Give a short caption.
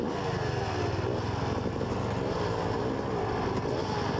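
Several dirt-bike engines running together at idle, their pitch wavering up and down as riders blip the throttles.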